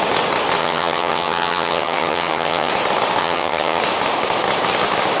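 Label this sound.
firecrackers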